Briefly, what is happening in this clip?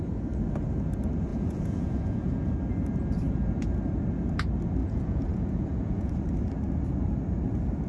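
Steady cabin noise of an Airbus A321 on approach, heard at a window seat by the wing: engine and airflow noise, a deep even rumble.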